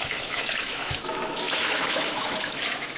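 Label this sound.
spoon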